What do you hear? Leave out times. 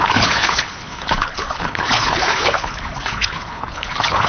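Water splashing and trickling around a stand-up paddleboard as it is paddled, with irregular splashes over a steady wash of water.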